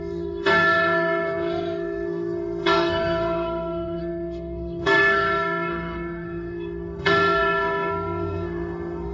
Bells, cars, bikes, birds.
Cloches, voitures, oiseaux et vélos.
Tech Note : Sony PCM-M10 internal microphones.
France métropolitaine, France